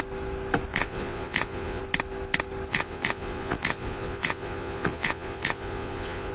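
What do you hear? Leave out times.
Computer mouse clicking, many short sharp clicks at an irregular pace and sometimes in quick pairs, over a steady low hum.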